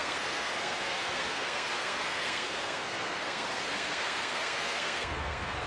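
A mountain creek rushing steadily over rocks, an even hiss without pauses. About five seconds in, the sound changes abruptly to a duller noise with a low rumble underneath.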